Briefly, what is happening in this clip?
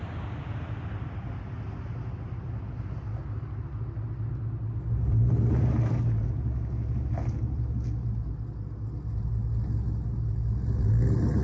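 2011 GMC Sierra's 5.3-litre V8, fitted with long-tube headers, no catalytic converters and a Magnaflow bullet muffler, running under way.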